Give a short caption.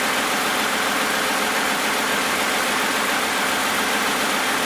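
2010 Toyota Camry's 2GR-FE 3.5-litre V6 idling steadily with the hood open, a few minutes into warming up from a cold start.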